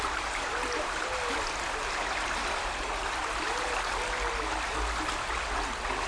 Sound of river Alzette in a concrete canal, near Rue Léon Metz
(Sony PCM D50, Primo EM272)
Canton Esch-sur-Alzette, Lëtzebuerg, 11 May